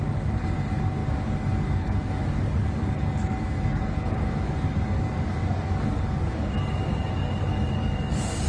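London Underground Central line 1992-stock train standing at the platform with its doors open, its equipment giving a steady low hum with faint steady tones over it. Near the end a steady high tone sounds for about two seconds, and a hiss starts just before the end.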